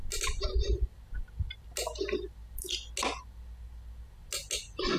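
Computer mouse left-button clicks, about six sharp clicks at irregular intervals.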